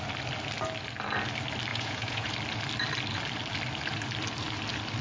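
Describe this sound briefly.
Spaghetti with chicken, bell peppers and leek sizzling in a hot frying pan while being stirred.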